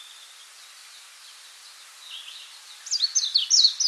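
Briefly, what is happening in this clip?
A songbird singing long, rapid trills of high, downward-sweeping notes in three bouts.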